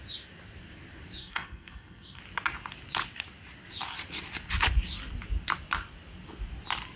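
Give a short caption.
Velcro-joined toy plastic fruit being cut with a plastic toy knife: repeated sharp plastic clicks and taps, with short Velcro rips as the halves are pulled apart.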